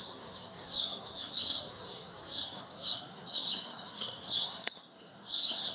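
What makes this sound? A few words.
bird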